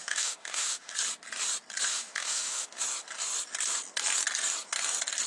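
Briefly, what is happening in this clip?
Aerosol spray paint can hissing in rapid, short bursts, spraying paint on in quick passes.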